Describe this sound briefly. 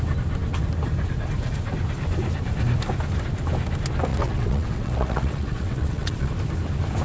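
A dog panting inside a car cabin over the steady low rumble of the car rolling along a dirt road, with scattered light ticks and rattles.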